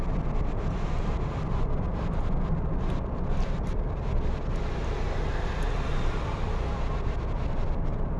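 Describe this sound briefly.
Steady low rumble of a car driving, road and engine noise without pauses.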